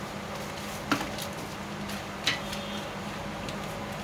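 Scissors snipping through a brown paper pattern: a few sharp snips, the loudest about a second in and another about two and a half seconds in, over a steady low hum.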